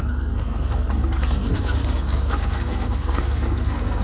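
Dried fenugreek leaves (kasuri methi) rubbed and crushed between the palms, a soft dry scratching over a low steady hum.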